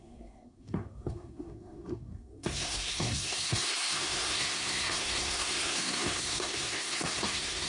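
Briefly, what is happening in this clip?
Chicken pieces frying in hot oil in a non-stick frying pan.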